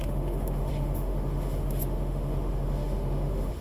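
Steady low drone of a car cabin on the move, with faint scattered clicks and rustles from a phone being handled. The drone cuts off abruptly near the end.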